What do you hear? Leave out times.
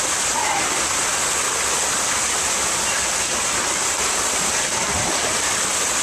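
Steady rushing of running water, with a couple of faint knocks.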